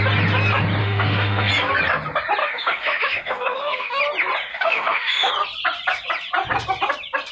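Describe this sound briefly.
A flock of two-month-old black Kadaknath (karinkozhi) chickens peeping and chirping constantly as they crowd and peck at feed.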